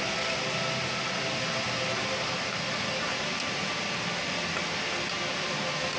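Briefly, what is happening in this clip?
Wood fire burning in the firebox of a Drolet Heatpro wood furnace, giving scattered sharp crackles and pops over a steady rushing hum.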